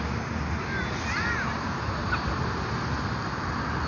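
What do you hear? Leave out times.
Outdoor park ambience.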